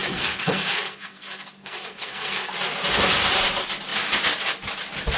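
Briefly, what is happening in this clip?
A metal pizza peel clattering and scraping at the oven as a baked pizza is pulled off the preheated pizza stone, with the rustle of baking paper.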